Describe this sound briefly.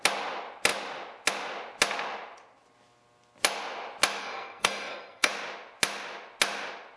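Steady hammer blows on a home-made bearing driver, driving a bearing race out of a Monarch lathe's headstock casting. Each strike rings.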